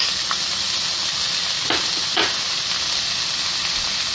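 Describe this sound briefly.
Diced onion and minced garlic sautéing in hot oil in a frying pan: a steady sizzling hiss.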